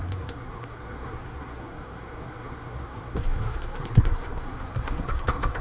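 Typing on a computer keyboard: a quick run of keystrokes starting about three seconds in, after a couple of faint clicks near the start.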